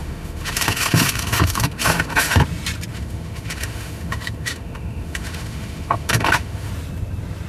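Steady low hum of idling truck engines. Over it come two bursts of close jangling and rattling, one about half a second in that lasts about two seconds, and a shorter one near the end.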